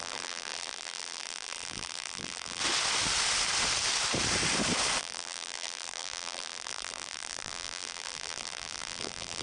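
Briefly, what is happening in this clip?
Wind rushing over the microphone and skis hissing on packed snow while skiing downhill.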